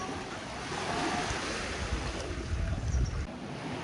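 Small waves washing on a sandy shore, with wind buffeting the microphone. The wind rumble stops abruptly about three seconds in, leaving the softer wash of the water.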